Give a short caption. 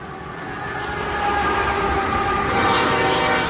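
Freight locomotive horn sounding a chord of several notes: one long blast.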